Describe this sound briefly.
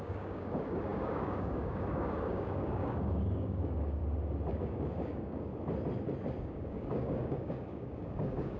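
A DD51 diesel-hydraulic locomotive hauling a freight train past.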